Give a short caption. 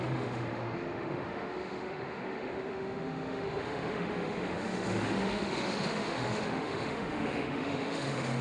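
Street stock race cars' engines running at race speed on a short oval, several engines overlapping and rising and falling in pitch as the cars pass.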